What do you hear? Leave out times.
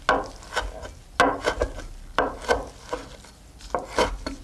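Chef's knife chopping fresh dill on a wooden board.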